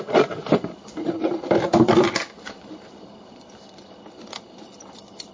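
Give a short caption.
Hands handling the parts of a homemade cotton candy machine: a plastic container, a plastic colander, a salvaged blender motor with its switch board, and a metal cap.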